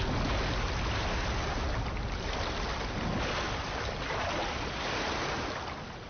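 Rushing floodwater: a loud, continuous wash of surging water and waves that eases off near the end.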